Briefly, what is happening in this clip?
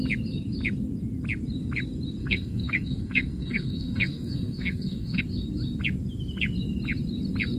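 Jungle bush quail calling.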